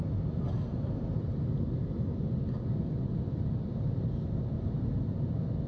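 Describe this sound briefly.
Cabin noise of an Airbus A320 climbing after take-off, heard from a window seat over the wing: a steady, deep drone of the jet engines and rushing air, with a faint steady hum running through it.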